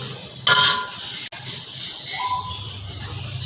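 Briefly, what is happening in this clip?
A metal slotted spatula knocks against a metal cooking pot in a few sharp clinks as chicken in gravy is stirred.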